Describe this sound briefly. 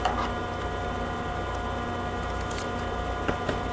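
Steady electrical mains hum.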